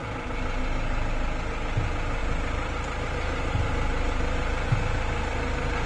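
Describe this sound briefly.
Ford Transit van's engine running at low revs as the van reverses slowly into the garage, steady and growing a little louder as it comes closer.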